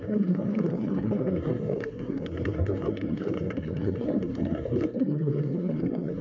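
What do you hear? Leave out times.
Muffled underwater noise with the gurgling of scuba regulator exhaust bubbles, dull and heavy in the low end.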